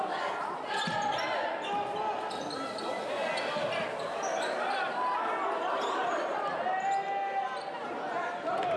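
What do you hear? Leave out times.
Basketball being dribbled on a hardwood gym floor, the bounces echoing around a large gym, with voices from players and spectators throughout.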